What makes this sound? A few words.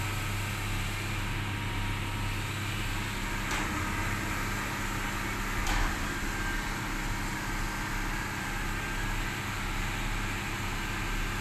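truck engine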